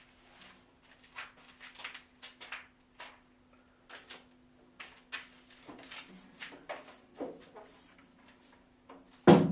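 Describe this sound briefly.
Handling noises as an acoustic guitar is picked up and settled: scattered rustles, scrapes and clicks.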